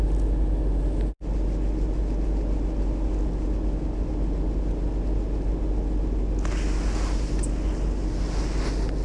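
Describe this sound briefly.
Corded electric drill running steadily as it bores holes into a brick and stone wall.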